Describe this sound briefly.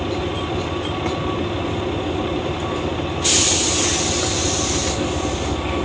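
Inside a JR West KiHa 120 diesel railcar running: the diesel engine and wheels on rail make a steady drone.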